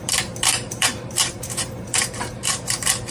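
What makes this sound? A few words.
pepper grinder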